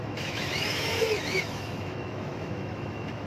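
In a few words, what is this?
drill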